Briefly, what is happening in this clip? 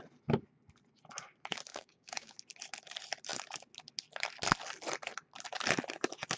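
Foil wrappers of 2017 Donruss baseball card packs being torn open and crinkled by hand.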